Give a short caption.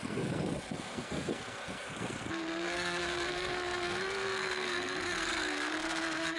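Walkera Furious 320 quadcopter flying overhead, its motors and propellers buzzing with a pitch that wavers as the throttle changes.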